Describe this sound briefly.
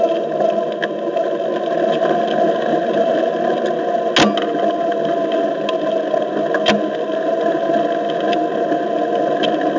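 Onewheel XR's hub motor whining steadily with the tyre rolling over a dirt path, the whine wavering slightly in pitch. About ten sharp clicks and knocks come through it as the board runs over stones and ruts.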